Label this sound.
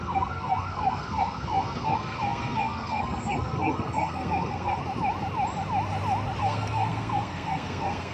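siren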